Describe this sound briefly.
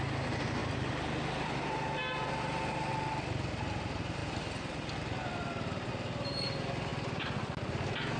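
Motorcycle engine running at low speed.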